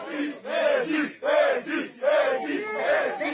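A group of men chanting in unison, loud shouted syllables, a few a second, with short breaks between phrases: a football team celebrating a win.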